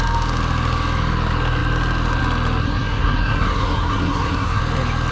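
Fishing boat's engine running steadily with an even, unchanging hum.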